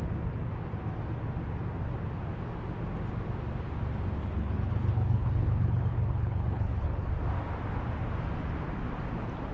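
River water rushing over rocky shallows, with a steady low wind rumble on the microphone.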